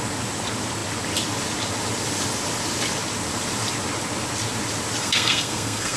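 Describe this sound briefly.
Food deep-frying in a karahi of hot oil, a steady sizzle and bubbling.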